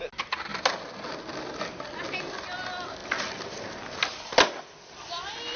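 Skateboard wheels rolling on asphalt, broken by several sharp clacks of the board on the road. The loudest clack comes a little past halfway.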